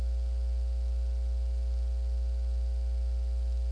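Steady, unchanging low electrical hum with a few faint steady higher tones above it; no other sound stands out.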